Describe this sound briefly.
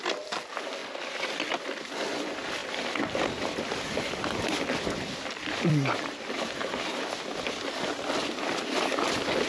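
Mountain bike ridden slowly up a rocky dirt trail: tyres crunching over gravel and stones and the bike rattling in a continuous run of small clicks and knocks, with the rider breathing hard on the climb.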